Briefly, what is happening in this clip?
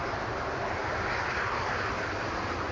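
LMS Princess Royal class Pacific steam locomotive 6201 Princess Elizabeth approaching at speed, its exhaust and running noise a steady roar that grows louder as it nears.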